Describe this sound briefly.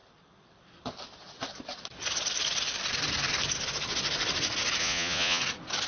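Scratchy brushing strokes as a painted steel locomotive part is scrubbed with a brush to degrease it.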